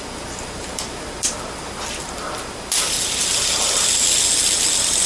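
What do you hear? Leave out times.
Plastic fidget spinner handled with a few light clicks.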